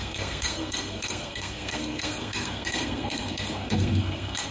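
A metal fork clicking repeatedly, about three times a second, as it works beaten egg in a flat frying pan, over the steady sizzle of the egg frying.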